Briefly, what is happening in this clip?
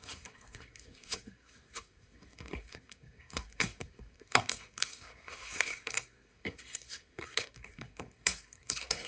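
Thin clear plastic binder pocket sleeves crinkling and rustling, with scattered small clicks, as photocards are slid into the pockets.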